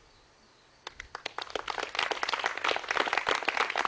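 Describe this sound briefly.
Audience applauding.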